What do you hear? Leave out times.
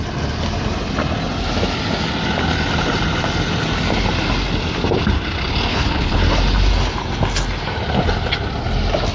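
Jeep Wrangler Unlimited on 33-inch off-road tires crawling slowly over a rocky trail: low engine rumble with the tires crunching and popping over loose stones. It gets louder as the Jeep draws close.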